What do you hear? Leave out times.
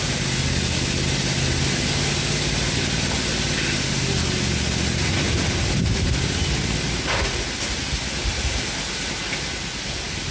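A steady low mechanical hum.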